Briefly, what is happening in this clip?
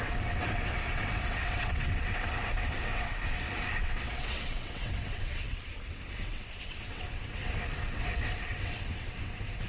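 Wind buffeting an action camera's microphone as a kiteboard planes over choppy sea, with the rush of water and spray under the board and occasional sharp slaps of chop against it.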